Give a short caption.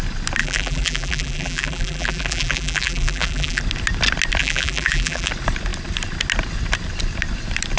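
Heavy rain: a dense, irregular scatter of sharp drop ticks close to the wet camera, over a low rumble of wind on the microphone.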